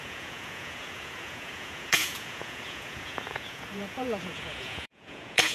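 Air rifle shots: two sharp cracks about three and a half seconds apart.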